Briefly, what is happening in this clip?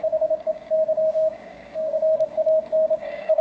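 Morse code (CW) received on an Icom IC-703 transceiver and played through a homebrew acoustic-resonance speaker made from a 5¼-inch plastic tumbler. It is a keyed tone of one steady pitch, sitting at the cup's 650 Hz resonance, sounding in quick dits and dahs over a faint hiss of band noise.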